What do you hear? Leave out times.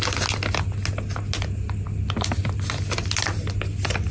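Thin plastic bag of sliced apples crinkling as it is gripped and turned over in the hand.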